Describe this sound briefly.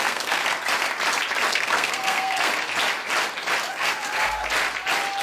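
Audience applauding.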